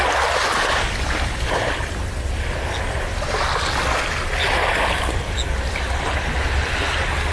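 Small waves lapping at the shoreline in soft washes every second or two, over a steady low rumble of wind on the microphone.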